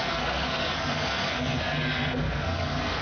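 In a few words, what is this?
truck engine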